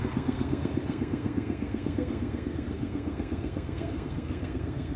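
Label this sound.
motorcycle engine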